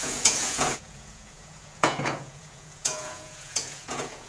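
Potatoes and spice paste frying in a metal wok, sizzling while a metal spatula stirs and scrapes the pan. The sizzle cuts off suddenly about a second in, leaving a few separate spatula scrapes against the metal.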